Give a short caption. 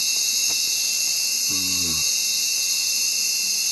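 Steady insect chorus of crickets, a continuous high, even shrilling.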